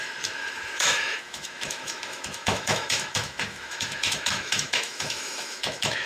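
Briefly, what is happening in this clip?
Thick hot-process soap being scooped from a crock pot and plopped, smeared and smacked down into a wooden loaf mold with a spatula.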